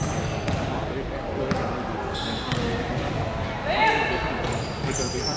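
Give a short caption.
Indoor basketball game in play: the ball bouncing on a wooden court, sneakers squeaking briefly, and players' voices calling out, all echoing in a large hall.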